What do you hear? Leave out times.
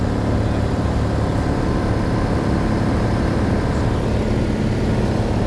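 Cessna 182's piston engine and propeller droning steadily in cruise, heard from inside the cabin.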